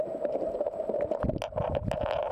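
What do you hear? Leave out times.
Muffled underwater noise picked up by a camera moving along a fouled yacht hull: a loud, steady hum with scattered knocks and scrapes.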